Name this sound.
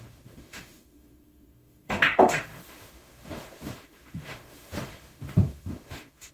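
pool balls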